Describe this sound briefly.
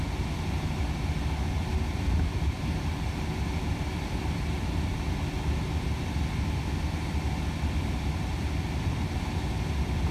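Inside the cab of a Volvo FH 500 truck at motorway cruising speed: its 13-litre straight-six diesel runs with a steady low drone, mixed with road noise.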